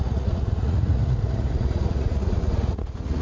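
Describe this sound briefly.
The 2013 Harley-Davidson Heritage Softail Classic's 103 air-cooled V-twin idling through its factory exhaust, a steady run of rapid low pulses.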